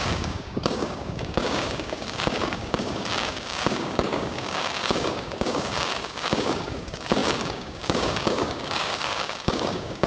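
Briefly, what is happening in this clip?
Aerial fireworks bursting in a continuous barrage: many sharp bangs and pops in quick succession, with no pause.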